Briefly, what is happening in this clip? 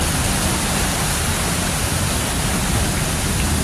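Steady rain falling during a thunderstorm, with low rolling thunder swelling a few times.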